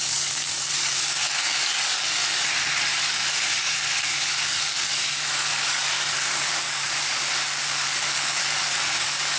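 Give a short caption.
Steak and sliced mushrooms frying in oil in a frying pan, turned with tongs.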